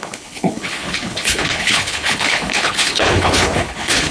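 A dog sniffing and stepping about on a hardwood floor: a string of short, irregular noisy puffs and taps, the loudest about three seconds in.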